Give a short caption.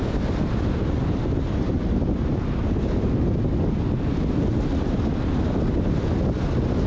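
Steady low rumble of a car driving on a rain-soaked road, with wind buffeting the camera's microphone.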